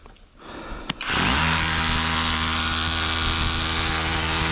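A power tool's motor starts about a second in, spins up quickly and then runs steadily at full speed, an even whine over a loud hiss. A single click comes just before it starts.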